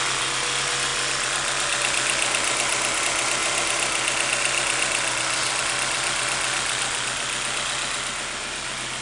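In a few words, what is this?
car engine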